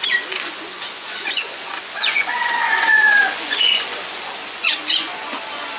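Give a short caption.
Birds calling.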